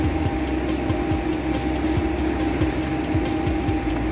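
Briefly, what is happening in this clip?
A steady mechanical hum holding two even tones.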